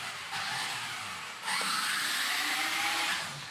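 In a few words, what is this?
RC car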